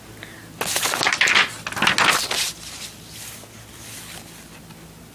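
Two bursts of close rustling and rubbing, each about a second long: handling noise as the iPod filming the drawing is moved around over the paper.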